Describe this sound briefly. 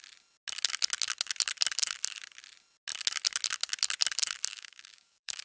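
Aerosol can being shaken, its metal mixing ball rattling inside in rapid clicks.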